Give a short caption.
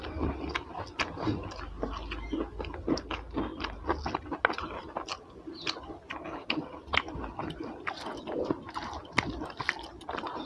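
A person chewing and biting food close to the microphone, eating rice and crisp fried pakoras by hand: a faint, irregular run of small wet mouth clicks, smacks and crunches.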